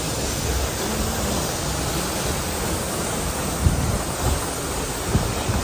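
Waterfall plunging into a pool: a steady rushing noise, with two short low thumps about three and a half and five and a half seconds in.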